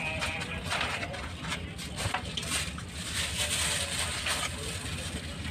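A cleaver chopping roasted duck on a chopping block: a handful of sharp, irregularly spaced strikes, the loudest a little past two seconds in.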